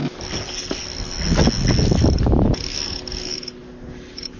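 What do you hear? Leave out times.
Spinning reel being cranked to bring a hooked bass to the boat, its gears and rotor whirring and clicking.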